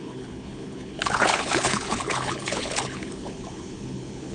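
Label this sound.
water splash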